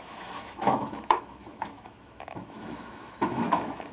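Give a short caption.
Indistinct, muffled talk, with scattered clicks, knocks and crunches from footsteps and hands moving through debris in a cluttered room.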